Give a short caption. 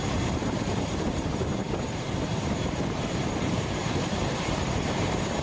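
Steady turbine whine and rumble from a parked ATR 72 turboprop on the apron, with two faint, constant high tones on top.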